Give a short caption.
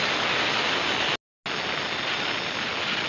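Handheld power cutter, an angle grinder type, running hard as it cuts ceramic floor tiles, a loud, steady, harsh noise.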